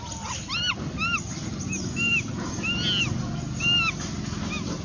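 Animal calls: a string of short, high, arching squeaks, each rising and falling in pitch, coming roughly twice a second over a steady low rumble.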